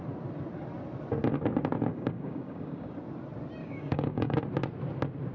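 Salvos of aerial firework shells bursting: two volleys of rapid bangs, about one and a half seconds in and again about four seconds in, over a steady low rumble.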